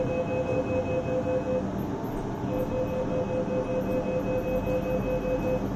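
KONE TMS passenger lift car travelling up one floor: steady running noise of the car in the shaft with a pulsing mid-pitched whine. The whine breaks off briefly about two seconds in and stops shortly before the car arrives.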